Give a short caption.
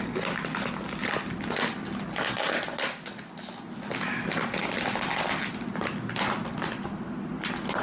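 Clear plastic snack bag of dried fruit crinkling and crackling as it is handled, shaken and pulled open, in irregular sharp crackles.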